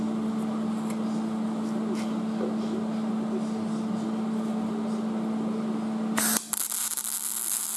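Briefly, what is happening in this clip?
MIG welder plug-welding sheet steel: the arc gives a steady buzz in three long runs.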